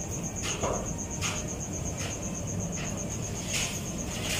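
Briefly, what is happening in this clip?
Crickets chirping at night: a steady, rapidly pulsed high trill.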